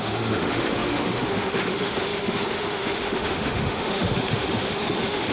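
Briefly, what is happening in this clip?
Child's battery-powered ride-on toy car driving along, its electric motor giving a steady whine over the rough rolling noise of its plastic wheels on pavement.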